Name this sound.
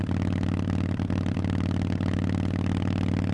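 motorcycle exhaust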